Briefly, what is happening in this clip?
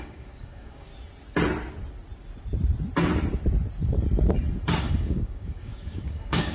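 An axe chopping wood.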